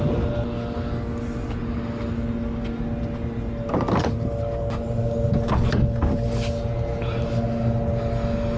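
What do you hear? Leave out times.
Plastic Field & Stream kayak being handled and launched, its hull knocking and scraping against a wooden bulkhead and fence.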